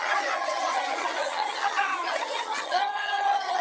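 A group of children laughing and chattering together, with one child's high voice drawn out and slowly falling in pitch near the end.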